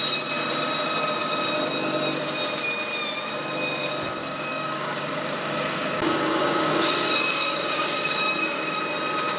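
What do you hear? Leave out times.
Butcher's meat band saw running, its blade cutting through a rack of beef rib bones; a steady machine whine whose tone shifts several times as the cuts go on.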